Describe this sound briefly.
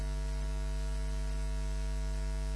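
Steady electrical mains hum at about 50 Hz with a stack of higher overtones and a faint hiss, unchanging throughout.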